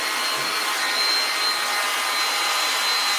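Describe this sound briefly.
Hand-held hair dryer blowing over freshly painted paper to dry the paint.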